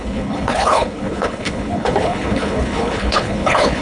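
Utensil stirring mashed potatoes in a stainless steel bowl, knocking and scraping against the metal with a handful of irregular clicks.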